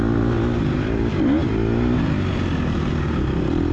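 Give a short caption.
Gas Gas EX250F dirt bike's single-cylinder four-stroke engine running at low, varying throttle, its revs rising and falling in short swells over steady wind and ride noise.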